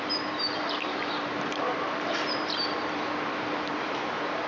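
Small birds chirping: a few short high chirps over a steady outdoor background hiss, with a faint steady hum and a few small clicks.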